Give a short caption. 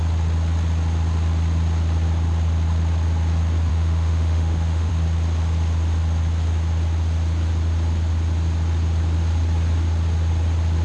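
Boat engine running steadily under way, a loud, unchanging low drone, over the rushing wash of the wake churning behind the stern.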